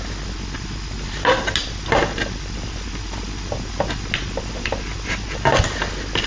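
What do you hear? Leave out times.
Hand tools and a wall panel being handled on a cluttered work table: scattered clicks, taps and light metal clatter as tools are moved and picked up, over a steady low hum.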